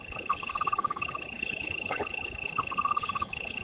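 Steady high-pitched insect buzz, with an animal call heard twice: a short upward note, then a quick run of pulses lasting under a second. A single sharp click about one and a half seconds in.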